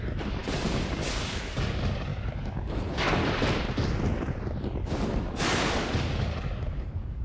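Thunder: a series of loud cracks, several in the first few seconds and a couple more later, each rolling off over a continuous low rumble.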